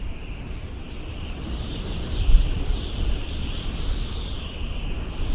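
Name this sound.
birds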